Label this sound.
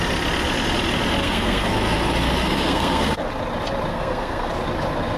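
bus engine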